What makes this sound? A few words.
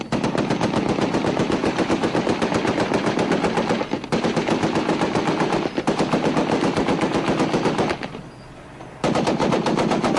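machine gun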